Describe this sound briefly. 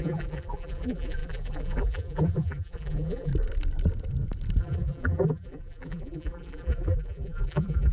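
Muffled underwater sound heard through an action camera's housing: a low rumble of moving water with gurgling and many small clicks throughout.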